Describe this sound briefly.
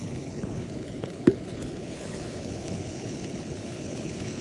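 Ground bison sizzling in a frying pan on a portable gas camp stove.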